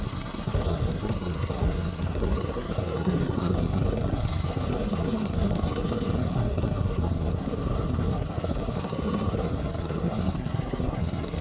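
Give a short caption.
Paramotor engine idling steadily on the pilot's back, its propeller turning, with a low, even engine drone and no change in throttle.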